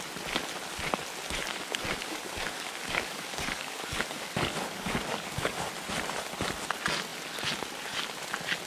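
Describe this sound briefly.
Steady rain with irregular sharp taps of raindrops, and footsteps on a wet gravel road.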